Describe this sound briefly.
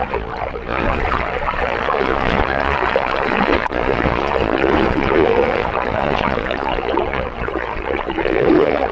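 Fast, shallow river riffle rushing steadily, with irregular splashes and sloshing in the water close by as a hooked rainbow trout is played near the surface.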